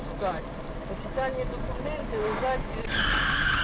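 Car dashcam audio: road and engine rumble under a voice, then about three seconds in a loud, steady high-pitched tone sets in for the last second.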